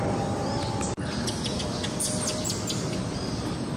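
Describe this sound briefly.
Small birds chirping.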